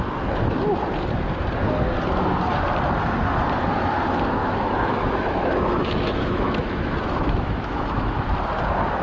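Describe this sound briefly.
Wind rushing over a chest-mounted action camera's microphone during a bicycle ride, with tyre and road noise and car traffic.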